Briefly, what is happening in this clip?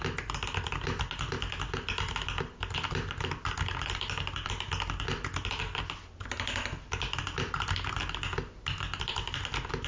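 Fast, continuous typing on a Rama Works M65-B aluminium mechanical keyboard with a brass plate, lubed and filmed Lilac switches and PBT keycaps: a dense stream of key strokes.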